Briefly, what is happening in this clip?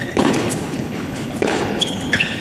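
A tennis rally on an indoor hard court.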